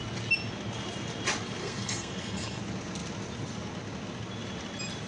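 Steady background hum of a supermarket, with two short knocks about a second and nearly one and a half seconds in.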